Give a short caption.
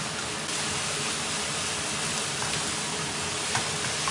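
Sesbania flowers, egg white and minced pork stir-frying in a nonstick pan, with a steady sizzle under a wooden spatula stirring and scraping. Occasional sharp clacks come from the spatula hitting the pan.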